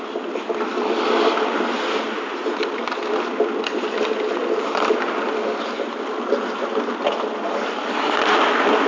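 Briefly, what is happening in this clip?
Ice hockey play heard close to the boards: skate blades scraping and carving the ice in swells, with sharp clacks of sticks and puck, over a steady buzzing hum.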